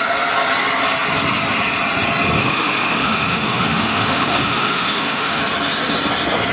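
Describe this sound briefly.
The three-cylinder Peppercorn A1 Pacific steam locomotive 60163 Tornado hauling its coaches past and away. Steam hisses steadily over the running of the train.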